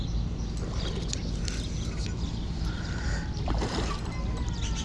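A hooked carp splashing and thrashing at the water's surface about four seconds in, over a steady low rumble of wind on the microphone.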